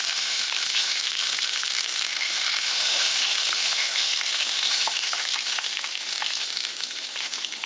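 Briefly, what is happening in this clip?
Hot oil sizzling steadily around battered lobster pieces frying in a pan.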